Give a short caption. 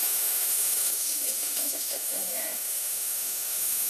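Kitchen faucet running water into a clear plastic wet-vacuum water tank held over a stainless steel sink, filling it.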